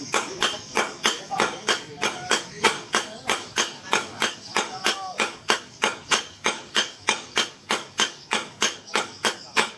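Hammer blows forging a red-hot steel sword blade on a steel post anvil: sharp metallic strikes in a steady rhythm, about three a second.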